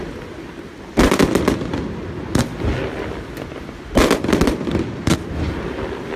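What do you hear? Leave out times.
Aerial firework shells bursting.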